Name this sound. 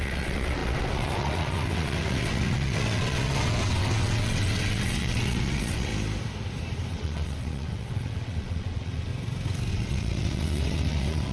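motor vehicle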